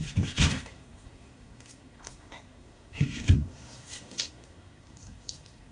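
Small plastic bag filled with clay crinkling as a hand handles and squeezes it, in two short bursts about three seconds apart, with a few light clicks after the second.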